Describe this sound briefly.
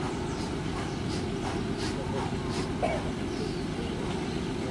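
A steady low hum of a running engine.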